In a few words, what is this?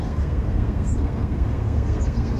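ambient noise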